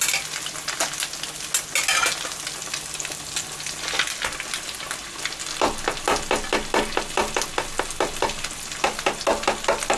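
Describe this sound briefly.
French toast frying in butter in a pan: a steady sizzle scattered with sharp clicks and pops.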